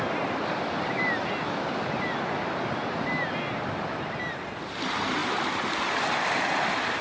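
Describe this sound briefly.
Surf washing onto a sandy beach with wind on the microphone.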